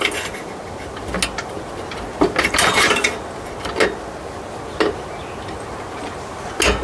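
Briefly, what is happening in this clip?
Small metal Allen wrenches clinking and rattling in the hand as one size after another is tried on a furnace blower fan's grub screw. The clicks come irregularly.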